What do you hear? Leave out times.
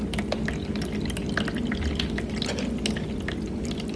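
Cat Mate pet fountain running, its water trickling and dripping from the spout into the bowl over a steady low hum from its mains-powered pump. The sound is faint.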